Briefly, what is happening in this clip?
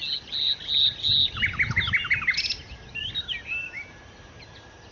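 A songbird singing in separate phrases with pauses between them, mixing varied chirps with fast runs of evenly repeated notes.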